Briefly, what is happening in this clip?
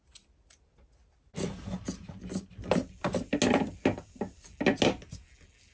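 Wooden rigid heddle loom, a Schacht Cricket, being worked by hand: irregular runs of wooden clacks and knocks as the heddle and beam are handled, with yarn rubbing against the reed. It comes in three stretches with short silent breaks between them.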